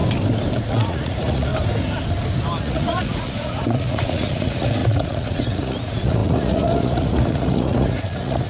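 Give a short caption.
Bicycle-mounted action camera riding over rough, muddy grass in a cyclocross race: a steady rumble of wind and tyre noise on the microphone with scattered knocks and rattles from the bike.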